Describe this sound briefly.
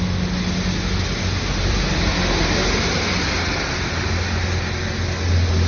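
Road traffic on a rain-soaked road.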